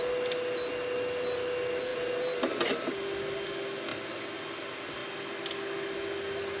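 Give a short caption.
3D printer's stepper motors whining as the print bed moves.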